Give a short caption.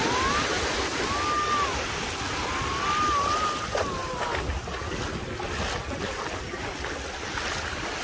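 Sea waves washing onto a sandy beach.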